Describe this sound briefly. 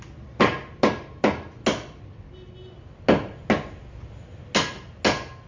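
Butcher's meat cleaver chopping beef on a wooden chopping block: sharp blows coming in quick runs of several strikes, with short pauses between the runs.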